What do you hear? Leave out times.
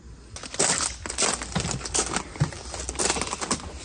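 Fingers and a microfibre towel rubbing and pressing over wet paint protection film, working the slip solution out from under it.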